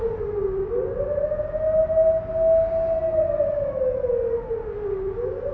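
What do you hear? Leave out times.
A siren wailing: its pitch rises quickly.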